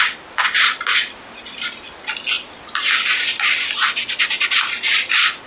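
Hand rubbing and smoothing a paper napkin glued onto a paper tag: short scratchy rubs, with a quieter pause in the middle and a run of quick strokes after it.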